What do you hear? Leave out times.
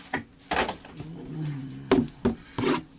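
Cardboard trading-card boxes being handled and opened with gloved hands: a series of about eight sharp, irregular knocks and scrapes of cardboard against the table.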